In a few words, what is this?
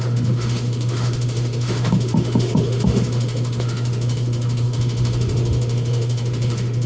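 vinyl figure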